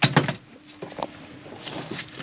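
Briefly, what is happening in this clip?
A DeWalt cordless drill-driver driving screws into a wooden stringer.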